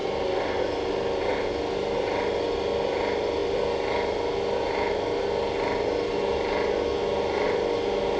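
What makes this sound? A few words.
medical equipment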